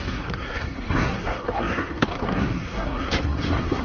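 Irregular footsteps, scuffs and crunches on a dirt trail as an electric dirt bike is pushed backwards by hand. The bike won't power on, so no motor is heard.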